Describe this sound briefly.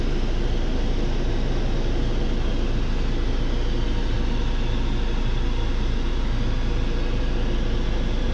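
Kubota L6060 tractor's four-cylinder diesel engine running steadily, heard from inside the closed cab, with a low drone.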